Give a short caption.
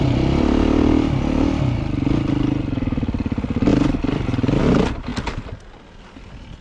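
Beta 390 enduro motorcycle's single-cylinder four-stroke engine being ridden, its pitch rising and falling with the throttle.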